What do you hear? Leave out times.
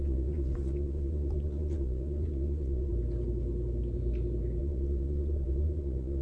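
Steady low room hum with one held tone, and a few faint scattered clicks.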